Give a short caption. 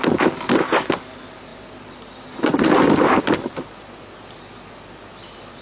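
Footsteps on loose soil.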